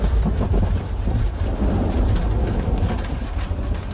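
Thunder rumbling low and continuously under steady rain, with raindrops striking a roof.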